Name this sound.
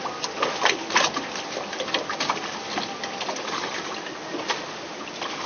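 rustling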